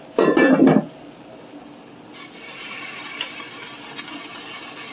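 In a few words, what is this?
pot lid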